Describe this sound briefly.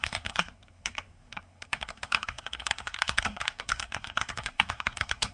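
Keychron K2 mechanical keyboard being typed on in fast, continuous bursts of key clicks with short pauses.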